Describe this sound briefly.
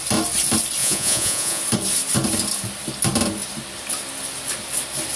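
A whole raw chicken being rubbed and turned by hand in a stainless steel bowl.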